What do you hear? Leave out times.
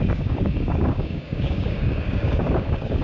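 Wind buffeting the microphone of a helmet-mounted camera on a moving Yamaha XMAX 300 scooter, with the scooter's engine and road noise underneath.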